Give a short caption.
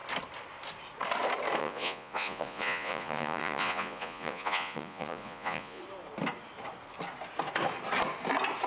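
Ratchet wrench clicking in quick runs while nuts on a car battery's terminals are loosened, with handling knocks between the runs.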